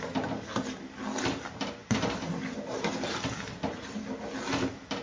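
A spoon stirring in an aluminium pot, knocking and scraping irregularly against the metal as jaggery is dissolved in hot water.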